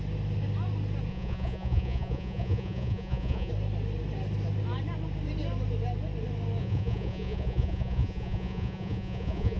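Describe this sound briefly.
Ferry's engines running steadily, a continuous low drone with a slight slow throb, heard on board the moving vessel, with faint voices behind it.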